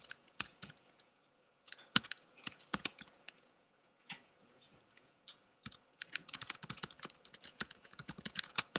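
Typing on a computer keyboard: irregular keystroke clicks, a few scattered at first, then a pause, then a quicker run of keystrokes over the last few seconds.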